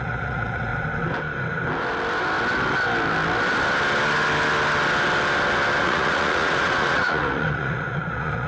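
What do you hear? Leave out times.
Pro Mod Camaro drag car's V8 engine heard from inside the cockpit, idling.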